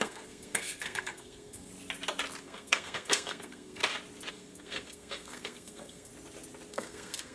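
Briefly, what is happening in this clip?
A 2-liter bottle of Sprite being poured into a large beverage dispenser of lemonade.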